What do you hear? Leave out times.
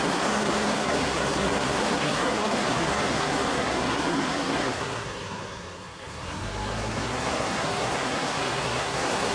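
JCB 3DX Super backhoe loader's four-cylinder diesel engine running under load, its pitch stepping up a few times as it works, over a steady rush of noise from the flowing water around it. The sound dips briefly a few times.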